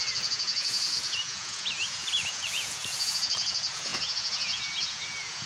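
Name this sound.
insects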